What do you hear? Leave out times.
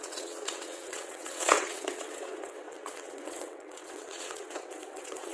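Cardboard box being opened by hand: flaps and packing tape rustling and scraping.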